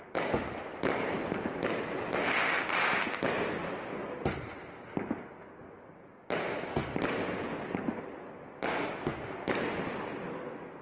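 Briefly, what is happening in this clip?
A 500 g, 16-shot consumer firework cake (Treasure Digger Double Breaks) firing its shots one after another.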